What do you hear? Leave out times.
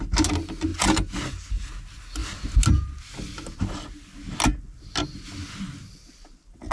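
Handling noise from a Tikka T3x TAC A1 bolt-action rifle on its bipod: irregular sharp clicks and knocks of its stock, grip and action being worked and adjusted, amid rustling and shuffling.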